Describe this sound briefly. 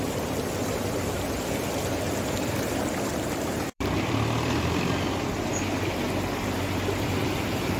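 Fast mountain river rushing steadily over boulders.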